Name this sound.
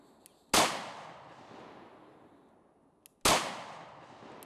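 pistol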